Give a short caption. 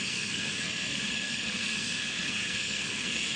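Eurocopter EC135 air ambulance helicopter running on the ground with its rotor turning: a steady high turbine whine over the rush of the rotor blades, the whine rising slightly in pitch late on.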